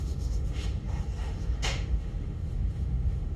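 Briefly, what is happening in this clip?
Paintbrush strokes on paper.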